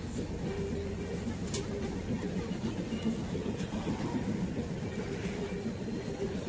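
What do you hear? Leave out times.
Military ATVs and light off-road vehicles driving past in a column, a steady drone of engines and tyres with a low hum running through it.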